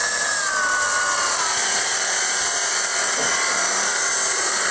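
Electric drill boring vertically into concrete with a long bit, its motor running steadily under load. The motor's pitch sags slightly about a second in as the bit bites.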